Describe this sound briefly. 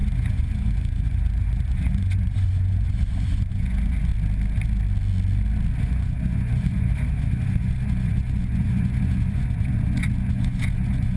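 Polaris 800 twin-cylinder ATV engine running under changing throttle on a rough trail, its pitch rising and falling. Occasional knocks and rattles come from the machine going over bumps.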